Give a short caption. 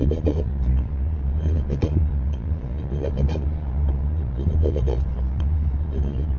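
Tracker knife blade shaving curls off a stick of fatwood for kindling.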